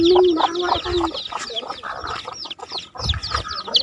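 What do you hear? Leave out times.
Chickens clucking.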